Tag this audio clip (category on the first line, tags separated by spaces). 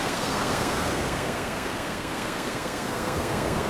Soundscapes > Nature
Sea Sea-Water-Wave Water Wave